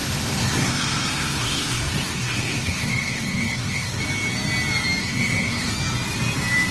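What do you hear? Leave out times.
Electric angle grinder running against steel.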